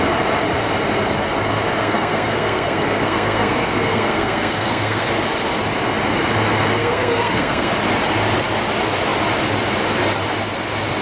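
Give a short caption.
Class 66 diesel freight locomotive, with its EMD two-stroke V12 engine, approaching and passing close by. The engine's drone falls in pitch as it goes past.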